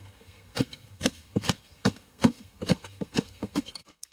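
Hand digging tools striking hard, dry sandy earth, a quick irregular run of sharp chopping thuds, about three a second, that begins about a second in.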